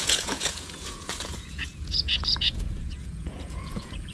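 A short noisy rush at the start, then about two seconds in a bird giving a few quick, high chirps.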